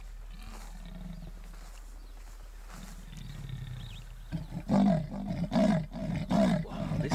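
An animal roaring in a run of loud, repeated calls that start about four and a half seconds in, after a quieter stretch of outdoor ambience.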